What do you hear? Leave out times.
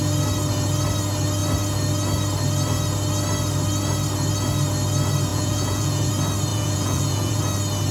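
Zanussi ZWF16070W1 front-loading washing machine spinning its drum.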